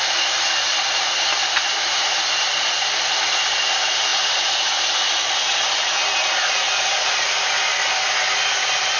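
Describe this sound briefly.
Horizontal band sawmill running with its blade sawing through a log: a loud, steady hiss with a high whine, unchanging throughout.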